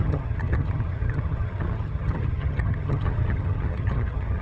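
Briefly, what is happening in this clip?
1981 Chevy stepside pickup's engine running hard as the truck races through a mud course, with wind buffeting the hood-mounted microphone.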